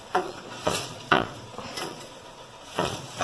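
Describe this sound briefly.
A spatula scraping and knocking against a baking sheet as baked potato pieces are lifted off, about seven short separate scrapes and clacks.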